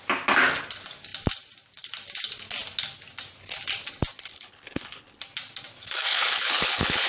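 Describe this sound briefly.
Mustard seeds and urad dal in hot sesame oil giving a few scattered pops.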